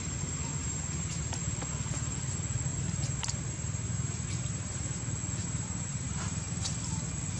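Outdoor ambience: a steady low rumble and a thin, steady high whine, with scattered small ticks and rustles of dry leaves as monkeys move about, and one sharp click about three seconds in.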